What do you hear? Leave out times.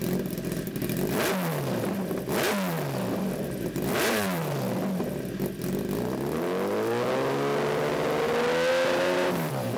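2013 Kawasaki ZX1000's inline-four engine through a Lextek CP1 stubby slip-on silencer, idling and being blipped. Three quick revs each fall back to idle.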